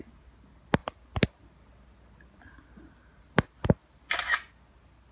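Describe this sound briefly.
Smartphone screenshot shutter sounds and button clicks.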